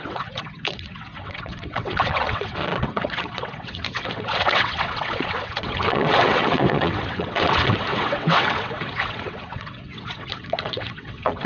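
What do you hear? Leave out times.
Water sloshing and slapping against a small wooden outrigger boat at sea, with wind on the microphone.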